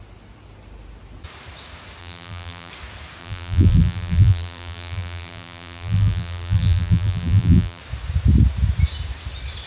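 Small birds chirping in short, high, scattered notes over a steady outdoor hiss, starting about a second in. From about three seconds in, several loud deep rumbles come and go.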